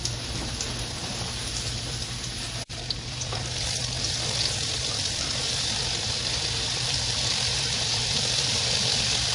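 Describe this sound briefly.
Flour-coated pork spare ribs frying in hot oil, a steady sizzle.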